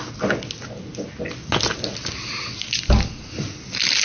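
Plastic bag being handled and torn open by hand: scattered soft crackles and clicks, one dull thump about three seconds in, then steady crinkling of the plastic near the end.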